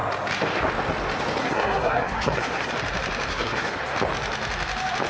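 Paintball markers firing rapid strings of shots, many shots a second.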